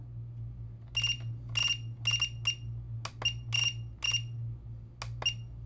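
ToolkitRC Q6AC charger's key beeper giving about a dozen short high beeps at uneven spacing, some in quick pairs, as its scroll wheel and buttons are worked through the menus. A steady low hum runs underneath.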